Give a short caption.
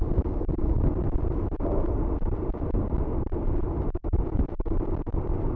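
Passenger train running along the line, heard at an open window of a third-class carriage: a loud, steady rumble of wheels on rails with rushing wind and a few scattered clicks.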